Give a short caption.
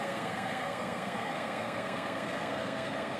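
John Deere S780 combine on tracks running while harvesting corn with a 12-row Geringhoff corn head.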